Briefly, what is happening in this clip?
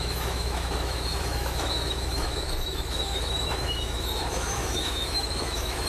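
Crawler bulldozer's diesel engine running steadily under load, with a constant high-pitched whine over it.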